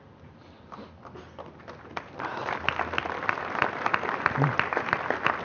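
Audience applause: a few scattered claps, then dense applause from a large crowd that swells in about two and a half seconds in.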